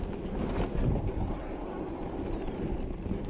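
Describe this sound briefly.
Riding noise of a Luna X2 electric mountain bike with a Bafang M600 mid-drive motor on a dirt trail: a steady rumble and rattle of tyres and drivetrain over rough ground, with knocks from bumps, wind on the microphone and a faint motor whine.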